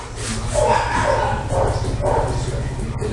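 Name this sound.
dog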